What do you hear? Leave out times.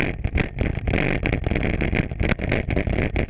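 Bicycle running over rough ground: a steady rumble with frequent rapid rattles and knocks from the bike.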